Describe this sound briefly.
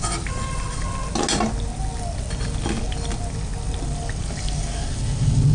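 Arbi-leaf vadas deep-frying in a kadhai of hot oil, a low steady sizzle, with a few sharp clicks of the metal slotted spoon against the pan.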